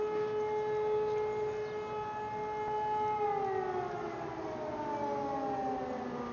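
Civil defence siren sounding a steady tone. About halfway through, its pitch starts falling slowly as it winds down.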